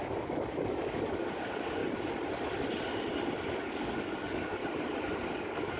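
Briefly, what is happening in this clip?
Taichung MRT Green Line two-car train passing at close range, its steel wheels running on the rails in a steady rumble.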